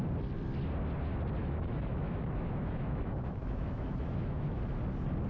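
Heavy wind rushing over the camera microphone on a Vitacci XMT 250 motorcycle running at about 60 mph, a steady dense roar with the engine's drone faintly beneath it.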